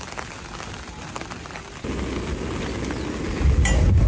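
Steady rain for about two seconds; then a low rushing noise, with a sharp click a little before the end followed by a louder low rush, as a portable gas cartridge stove is lit.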